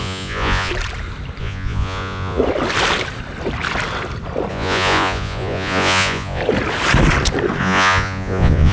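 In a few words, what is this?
water splashing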